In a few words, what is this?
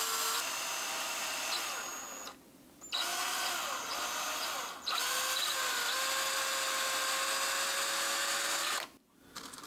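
power drill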